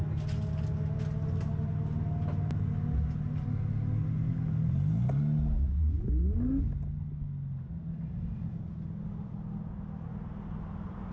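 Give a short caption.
Car engine running at low revs, a steady low hum.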